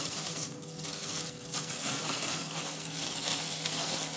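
Plastic oven roasting bag crinkling and rustling in uneven surges as it is handled with a whole chicken inside.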